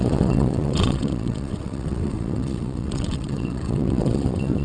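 Wind buffeting the microphone of a bike-mounted action camera, with tyre rumble from a fixed-gear bike rolling over pavement. A few sharp knocks, the loudest about a second in.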